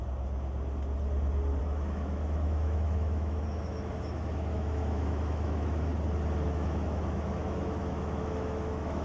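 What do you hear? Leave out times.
East Midlands Railway HST with a Class 43 diesel power car running along the platform: a steady low engine drone over the rumble of the coaches, slowly fading.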